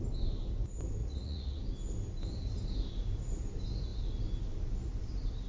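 Birds chirping repeatedly, short high calls that drop in pitch, over a steady low rumble of a storm.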